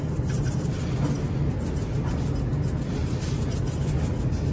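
Hand-held seasoning grinder being twisted, a dry scratchy grinding made of faint repeated ticks, over a steady low hum.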